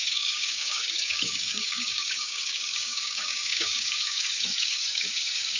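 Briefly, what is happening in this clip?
Potato fries and breaded cutlets frying in hot oil: a steady sizzling hiss with scattered pops and crackles.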